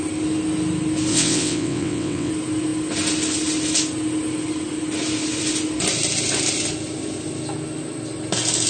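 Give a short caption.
Arc welding on steel window-grill bars.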